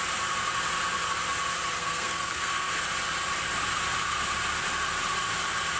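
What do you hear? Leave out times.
Sawmill saw running with a steady high whine while it saws a large acacia log on the carriage; slightly quieter for a while mid-way.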